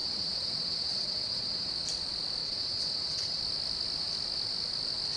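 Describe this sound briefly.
Crickets singing in a steady, unbroken high-pitched chorus, faint under trail-camera hiss.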